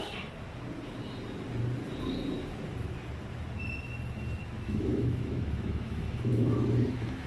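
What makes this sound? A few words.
vehicle engine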